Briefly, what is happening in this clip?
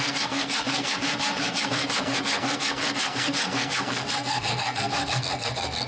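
Saw cutting through a walnut block in two long, steady passes.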